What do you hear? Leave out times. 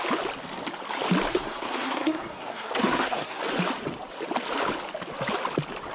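River water rushing and splashing, in uneven surges with no steady rhythm.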